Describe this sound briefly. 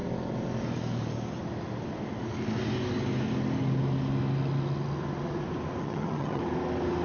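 Road traffic passing close by: cars, motorbikes and larger vehicles go by one after another, several swells of engine and tyre noise, with low engine drones that hold and shift in pitch as each vehicle passes.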